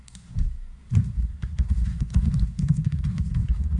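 Typing on a computer keyboard: a quick, dense run of keystrokes starting about half a second in, with a low thudding under the clicks.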